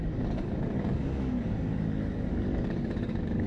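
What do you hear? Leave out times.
Tuned two-stroke Vespa racing scooter engine under way, its pitch climbing as it accelerates and dropping abruptly at each gear change, several times over.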